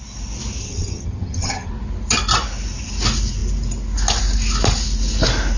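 Metal teaspoon clinking and scraping against a small plastic cup while stirring icing sugar and lemon juice into icing: a string of irregular light clicks, busier in the second half.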